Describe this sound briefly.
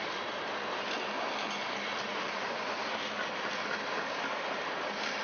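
Freight train cars rolling past: a steady rush of steel wheels on rail.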